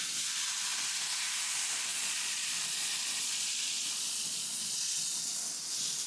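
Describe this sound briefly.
Basting liquid poured over a whole rabbit on a hot gas grill, sizzling and hissing as it hits the meat and grates.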